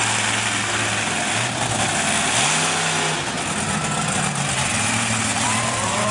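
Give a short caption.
Monster truck engine running loud and revving as the truck drives over dirt mounds.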